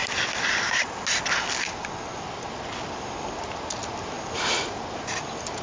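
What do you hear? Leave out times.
A cicada on asphalt fluttering and buzzing in short crackling bursts as a dog pokes at it with its nose.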